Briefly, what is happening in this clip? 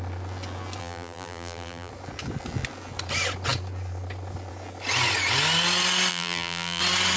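Makita BO5030 random orbital sander running with a steady hum, with scattered knocks from handling.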